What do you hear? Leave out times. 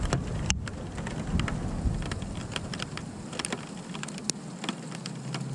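Steady rain falling during a thunderstorm, with many sharp drip clicks.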